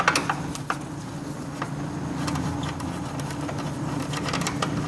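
Light clicks and taps of a hand Torx screwdriver being picked up and set on the battery strap screws, a few sharper clicks in the first second and scattered small ticks after, over a steady low hum.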